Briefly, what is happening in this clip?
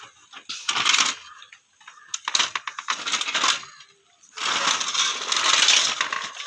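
Plastic case and parts of an old cassette radio being handled and pulled apart by hand: scattered clicks, knocks and scraping.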